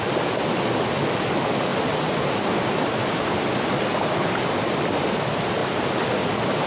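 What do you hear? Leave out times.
Steady rush of a small forest stream running and splashing down over a rock slab.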